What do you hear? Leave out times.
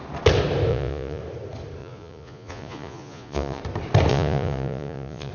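Judo throws and breakfalls on tatami mats.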